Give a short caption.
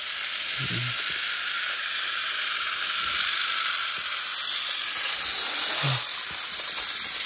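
Battery-powered toy train engine running on plastic track: a steady whirring hiss.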